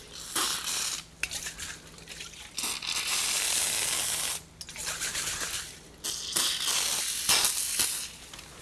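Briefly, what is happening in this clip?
Aerosol can spraying foaming cleaner onto a copper hammer head in a string of hissing bursts.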